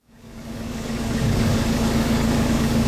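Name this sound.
car engine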